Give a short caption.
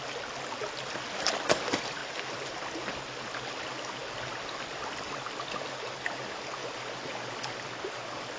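Shallow rocky stream running over stones, a steady rush of water.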